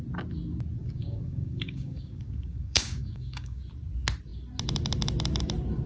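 Small plastic and metal clicks and taps as a vape pod device is handled and its pod fitted. One louder click comes about three seconds in, and a quick run of about a dozen sharp clicks follows around five seconds in, over a steady low rumble.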